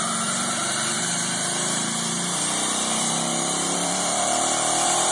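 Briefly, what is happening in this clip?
Dodge Challenger SRT8's Hemi V8 making a wide-open-throttle pull on a chassis dynamometer.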